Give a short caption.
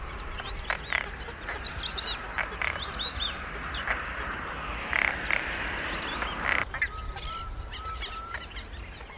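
Purple gallinule calling.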